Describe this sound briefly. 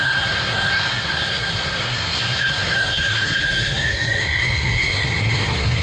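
Boeing 747-400's four turbofan engines spooling up for takeoff: a steady whine over a deep rumble.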